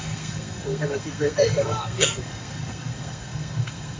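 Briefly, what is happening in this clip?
Steady low drone of a van's engine and road noise heard from inside the cabin while driving.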